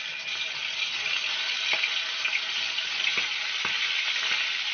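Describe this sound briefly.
Marinated prawns deep-frying in hot oil in a steel kadai.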